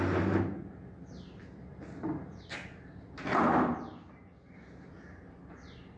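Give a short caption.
Wooden extendable table worked by hand: the loose leaf set into place and the table halves slid together, giving a series of wooden knocks and scraping slides.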